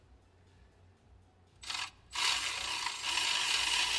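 A few light clicks, then from a little past halfway a ratchet wrench on a long extension clicking steadily as it runs the exhaust header nuts on.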